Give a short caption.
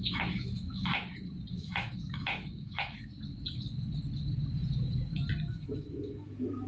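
Kitchen knife slicing garlic cloves on a wooden cutting board.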